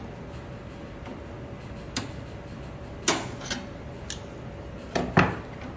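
Screwdriver and parts clicking and knocking against the gears and clutch end of a photocopier's registration transport assembly: about six short, sharp clicks, the two loudest about halfway through and two-thirds of the way in, over a faint steady hum.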